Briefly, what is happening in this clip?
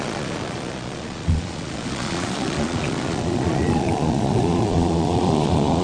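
Ocean surf.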